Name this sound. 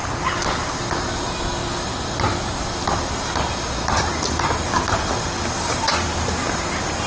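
footsteps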